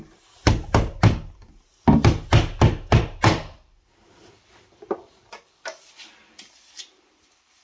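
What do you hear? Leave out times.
Ordinary steel claw hammer tapping a UPVC window bead into the frame so it clicks into place, in quick groups of sharp knocks: about four, a single one, three.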